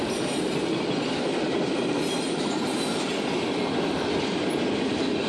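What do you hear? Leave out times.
Freight train's flatcars rolling steadily past: a continuous rumble of steel wheels on rail, with a faint high wheel squeal.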